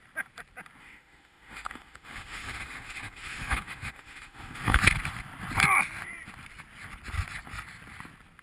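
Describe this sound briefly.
Skis scraping and hissing through chopped-up snow on a steep descent.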